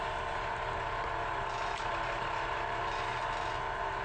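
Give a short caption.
Homemade 'antigrav' generator running with a steady whine of several fixed tones.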